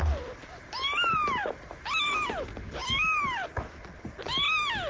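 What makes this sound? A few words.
kitten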